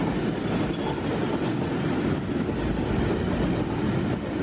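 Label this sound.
freight train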